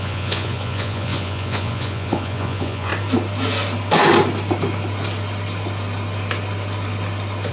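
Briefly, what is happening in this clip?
Handling noises while fish food is fetched and the tank is reached into for feeding.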